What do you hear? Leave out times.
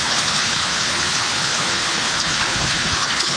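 Heavy rain mixed with hail pouring down onto a street, a parked car and building walls: a dense, steady hiss with no letup.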